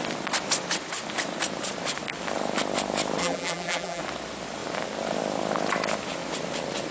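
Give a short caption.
Kittens purring.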